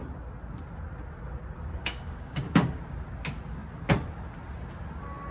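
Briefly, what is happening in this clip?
Several sharp knocks and clicks at uneven intervals.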